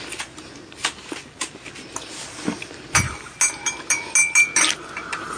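Cutlery clinking against plates: scattered light taps, then a soft low thump and a quick run of sharp, ringing clinks a little past the middle.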